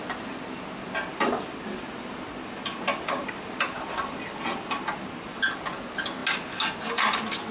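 Scattered, irregular light clinks and clicks of small hard objects such as cups and spoons, over a steady room hiss. The clicks come more often in the second half.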